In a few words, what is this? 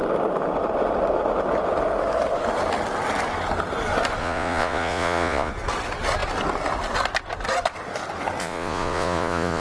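skateboard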